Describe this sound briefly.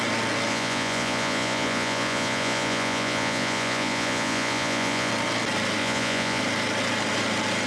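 Snowmobile engine running at a steady cruising speed, heard from the driver's seat: an even, unchanging drone with a hiss of track and air over it.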